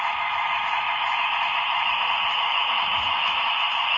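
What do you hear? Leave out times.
HO scale model diesel switcher locomotive running slowly along the track with a steady whir.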